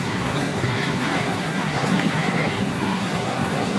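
Outdoor background of faint, indistinct voices talking, over a steady low rumble.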